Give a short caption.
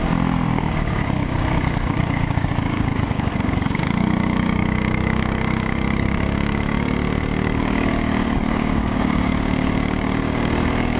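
Racing kart engine heard from on board, its revs climbing steadily along the straights and dropping away into the corners several times over.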